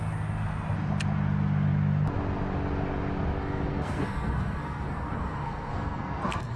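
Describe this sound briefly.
A bass boat's motor humming steadily, its pitch stepping up and down a few times as the speed changes, over a constant rush of wind and water, with a few light clicks.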